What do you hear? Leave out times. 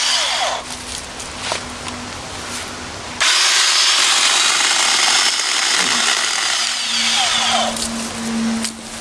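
Ryobi 40-volt battery-powered electric chainsaw cutting into a dead log.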